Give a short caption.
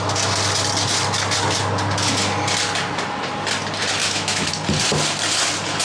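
Aluminium foil crinkling and crackling as it is peeled off a baking dish, with a steady low hum underneath.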